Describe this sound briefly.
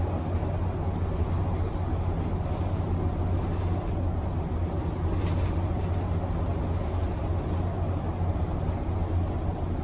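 City bus engine running with a steady low drone, heard from inside the bus cabin.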